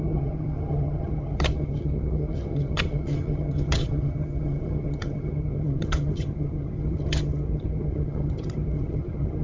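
Fresh basil leaves torn apart by hand, giving small sharp snaps at irregular intervals, about ten in all, over a low steady room hum.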